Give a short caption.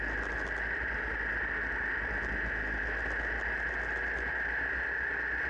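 Harley-Davidson V-twin engine running as the motorcycle is ridden, over a steady rush of wind noise on the camera microphone.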